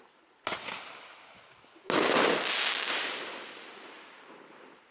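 Roman candle firing its 1.2-inch shots: a sharp pop about half a second in, then a louder bang about one and a half seconds in followed by a noisy rush that dies away over the next two seconds.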